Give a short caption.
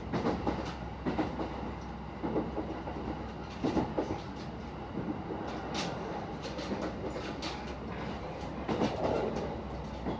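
Passenger train running, heard from inside the carriage: a steady rumble of the running gear, with the wheels clacking over rail joints again and again at uneven intervals.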